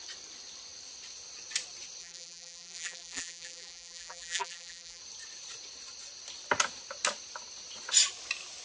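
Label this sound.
insects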